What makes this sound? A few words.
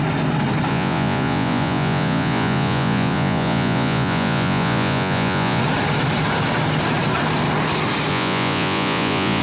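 combine harvester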